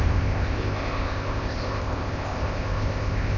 Hualien Station, Taiwan - walk in the Station
Through the underground passage to the platform, Sony PCM D50 + Soundman OKM II